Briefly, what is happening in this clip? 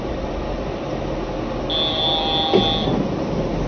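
Yurikamome rubber-tyred automated guideway train running at speed, a steady rumble and hiss with a faint constant hum.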